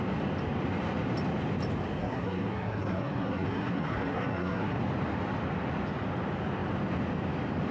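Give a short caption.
Steady running noise inside an HGV lorry cab at motorway cruising speed: the diesel engine's even drone with tyre and road rumble, holding a constant speed on cruise control.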